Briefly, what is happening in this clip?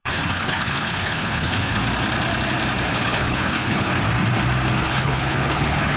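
Diesel engines of several Massey Ferguson 375 tractors running together.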